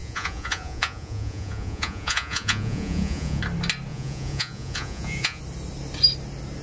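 Combination wrench clinking on the nut and bolt of a scaffolding-clamp antenna mount as the nut is tightened: a dozen or so sharp metal clicks at irregular intervals, over a steady low hum.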